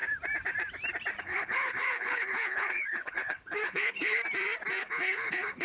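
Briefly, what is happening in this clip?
Geese honking.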